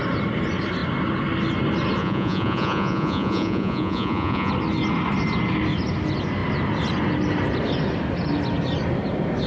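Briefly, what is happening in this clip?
Airplane passing overhead.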